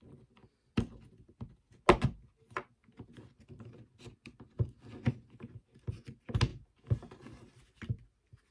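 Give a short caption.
A cordless drill's plastic housing and motor-gearbox assembly knocking and clicking together in irregular taps and clatters as they are handled and pressed into place. The parts do not seat: melted plastic where the rear motor bearing sits keeps the housing from closing.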